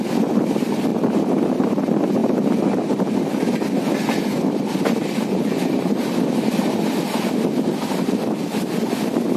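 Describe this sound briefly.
Passenger train heard from inside the moving coach at an open door or window: a steady rumble of the wheels on the rails, with wheel clicks over the track joints.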